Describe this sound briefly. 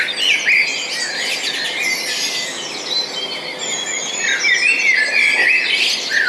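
A dense chorus of many small birds chirping and trilling at once, with overlapping short, quick calls.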